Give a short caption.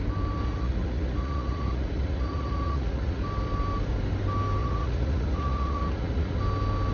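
Heavy diesel engine of an asphalt paver running steadily.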